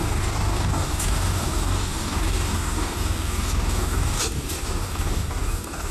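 Tractor diesel engine idling steadily, with one sharp click about four and a half seconds in.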